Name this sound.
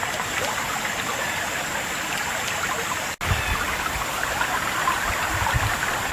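creek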